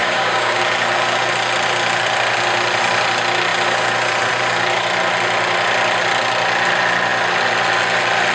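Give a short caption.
Belt sander mounted upside down, its motor running with a steady hum while a boot sole's edge is held against the moving abrasive belt. The sanding wears down the flange left where the sole overlaps the welt.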